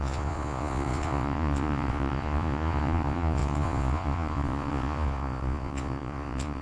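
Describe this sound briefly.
Steady low outdoor rumble and hiss from a night-time field recording.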